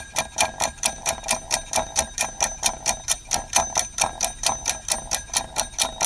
20180403 Kitchen timer
clockwork, clock, kitchen, tension, mechanical, timer, ticks, tic, tac, ticking, tick-tock, time, onesoundperday2018